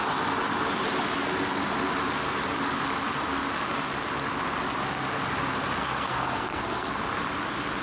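Steady hiss of rain falling on umbrellas and wet pavement.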